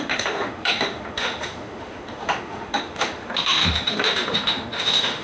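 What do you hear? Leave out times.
A cat at play knocks a small hard toy about on a wooden plank floor, making a run of light clicks and clattering taps.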